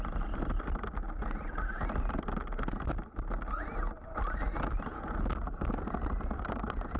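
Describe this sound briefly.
Team Magic E6 III electric RC car driving hard over rough grass, heard from on board: a wavering motor whine that rises and falls with the throttle under a steady rush of tyre and wind noise, with frequent knocks from bumps.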